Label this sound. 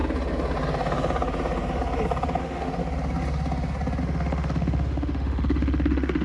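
engine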